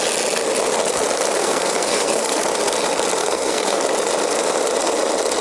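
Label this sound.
skateboard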